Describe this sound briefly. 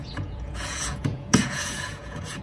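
A thin metal rod sliding and scraping through the hollow shaft of a plastic-and-metal model turbojet kit, with light clicks and rubs from the parts being handled.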